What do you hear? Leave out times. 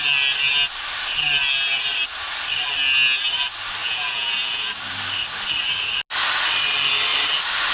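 Electric angle grinder with a sanding disc grinding a leaf-spring steel knife blank.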